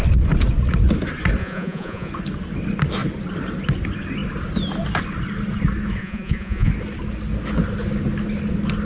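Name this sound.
fish splash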